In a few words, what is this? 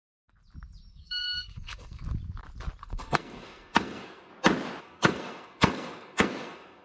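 pistol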